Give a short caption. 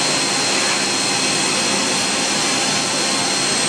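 Mazak Integrex-200IV ST CNC turning center running, a steady mechanical whir with a constant high whine over a low hum.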